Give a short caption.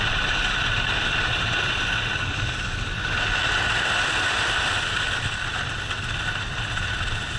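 Skis running fast over groomed, packed snow: a steady hiss and scrape, with wind rumbling on the camera microphone.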